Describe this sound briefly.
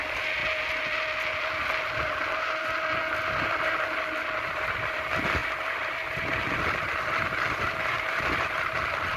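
Air rushing over the microphone and wheels rolling fast on asphalt on a downhill descent.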